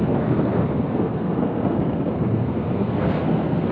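Motorcycle engine running steadily at cruising speed, with heavy wind rush on the rider's microphone.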